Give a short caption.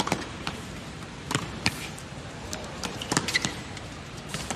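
Tennis rally on a hard court.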